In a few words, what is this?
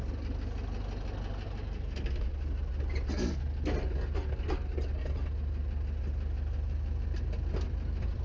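tractor engine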